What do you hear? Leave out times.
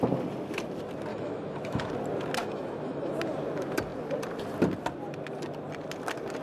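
Steady background chatter of a busy hall, with scattered sharp clicks and knocks as a carbon-fibre mid-level spreader is fitted to a flowtech 100 tripod's legs and adjusted.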